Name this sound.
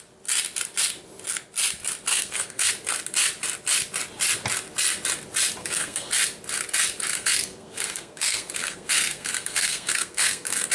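salt grinder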